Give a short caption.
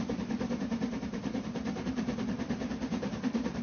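Metre-gauge steam locomotive under way, heard close behind it: a fast, steady beat of exhaust chuffs over the rumble of the train running on the rails.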